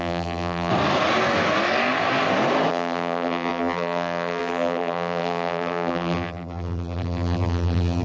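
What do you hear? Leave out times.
Drag cars doing burnouts.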